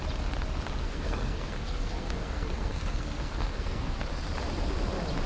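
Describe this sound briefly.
Steady rain falling on a pool and the wet surfaces around it, a constant hiss with the patter of individual drops, over a steady low rumble.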